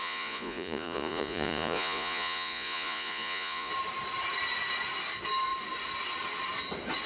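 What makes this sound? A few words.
train wheels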